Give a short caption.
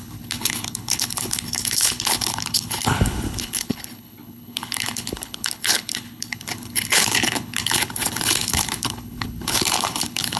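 An NBA Hoops trading-card pack's wrapper being torn open and crinkled by hand.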